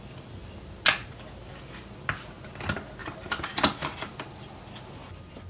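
A Crucial 2.5-inch SSD in its metal bracket being fitted into a Lenovo Y50-70 laptop's drive bay: a string of irregular clicks and knocks, the loudest about half a second in, with more bunched together around two and a half to three and a half seconds in.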